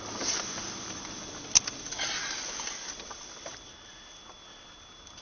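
Steady hiss of a dashcam recording inside a moving vehicle, with a faint steady high whine, a single sharp click a little under two seconds in and a few brief rustles.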